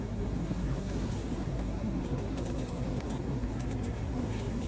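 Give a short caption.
Bullnose Ford Bronco driving, heard from inside the cab: the engine and drivetrain run with a steady low hum.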